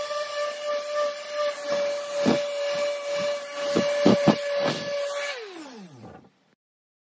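Random orbital sander running on an oak slab, a steady whine over the hiss of sanding, with a few knocks in its second half. Near the end it is switched off, and its whine drops in pitch as it spins down.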